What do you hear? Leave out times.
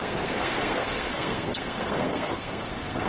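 Sailboat cockpit winch being cranked to haul in a line.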